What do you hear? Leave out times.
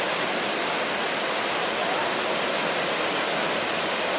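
Whitewater of the Eisbach river's standing wave rushing steadily and loudly, an unbroken wash of water noise.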